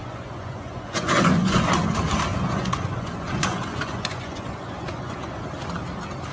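Muddy floodwater rushing steadily. A wooden bridge is breaking up in the current: a loud burst of cracking and knocking starts about half a second in and thins to scattered clicks over the next few seconds.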